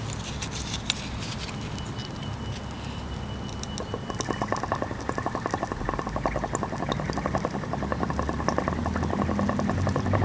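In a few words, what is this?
bong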